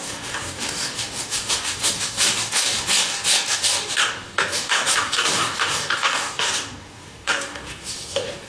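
Quick back-and-forth hand sanding or scraping strokes against a hard surface, about three a second, stopping about seven seconds in.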